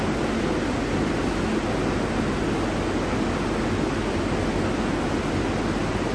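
New York City Subway R142A train running through a tunnel: a steady rumble of steel wheels on the rails, with no distinct clanks or changes.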